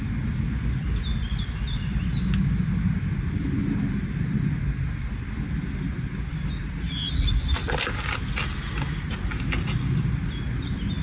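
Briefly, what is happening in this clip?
Open-field ambience: an insect trilling steadily in a fast pulsing buzz, over a low wind rumble, with a few faint bird chirps.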